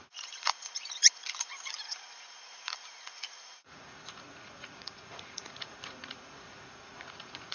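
Small plastic clicks and taps as a Lego-built Rubik's cube and its loose tiles are handled, with one sharp click about half a second in.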